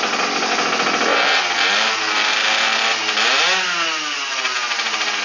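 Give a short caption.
Small minibike engine running steadily, revved in short blips of the throttle.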